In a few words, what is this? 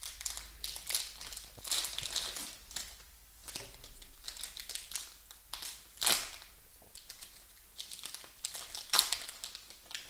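foil wrapper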